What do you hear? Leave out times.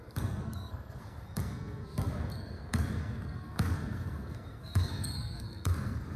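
Basketball bouncing on a hard court floor.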